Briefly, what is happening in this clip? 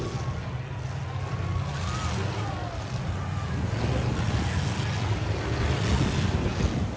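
Demolition derby cars' engines revving and running while the cars ram into one another, with dull hits of metal on metal.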